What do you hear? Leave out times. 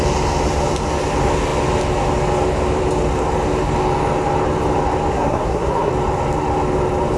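City bus engine idling with a steady hum.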